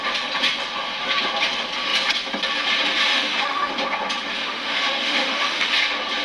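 Bowling alley din: a loud, steady rushing noise of balls rolling down the lanes, with many small clatters of pins scattered through it.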